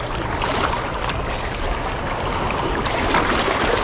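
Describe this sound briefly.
Steady rushing of flowing river water, an even noise with a low rumble beneath it and a few faint ticks scattered through.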